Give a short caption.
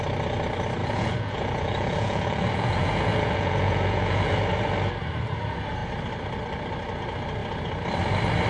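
The Detroit Diesel Series 60 diesel of a 2001 MCI D4000 coach idling with a steady running note.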